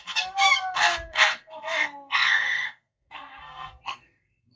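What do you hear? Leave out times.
White domestic goose honking.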